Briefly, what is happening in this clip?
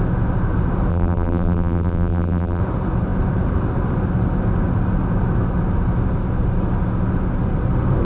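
Steady road and tyre noise with a low engine hum, heard inside the cabin of a car cruising on a highway.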